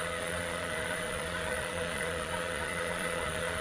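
Steady hum of the open-channel flume's pump running, a constant wash of noise with a few fixed tones through it.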